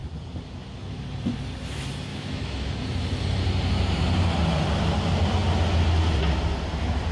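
Rumble of a passing vehicle, building to a peak about four and a half to five and a half seconds in and then easing off.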